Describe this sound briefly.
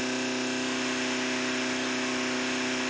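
Telehandler engine revving up and down over and over.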